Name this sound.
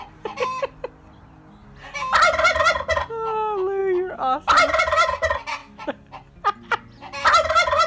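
turkey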